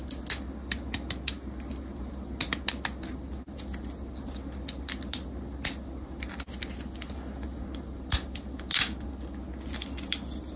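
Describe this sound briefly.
Small 3D-printed plastic figure parts clicking and snapping as they are handled and fitted together: scattered sharp clicks.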